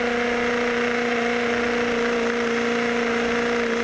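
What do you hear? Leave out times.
HPI Baja 5B SS 1/5-scale RC buggy's two-stroke petrol engine running under steady throttle, heard close up from on board. It gives a constant high buzzing note that holds one pitch.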